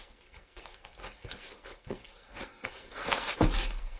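Rustling and scattered knocks of a person moving and handling things close to the microphone, with one heavy thud about three and a half seconds in.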